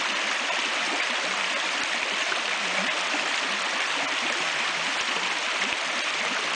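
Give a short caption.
A shallow stream rushing and burbling over stones, a steady, even water noise throughout.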